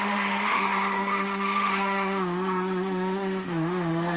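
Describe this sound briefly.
Lada saloon's four-cylinder engine held at high revs while the car slides.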